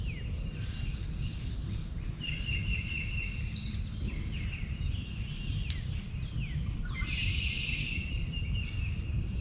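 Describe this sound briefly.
Swamp chorus of birds chirping and insects trilling.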